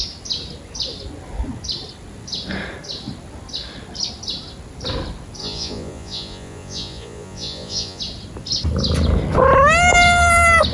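A tabby cat meows once near the end, a single call that rises in pitch and then holds steady. Faint high chirps repeat two or three times a second throughout.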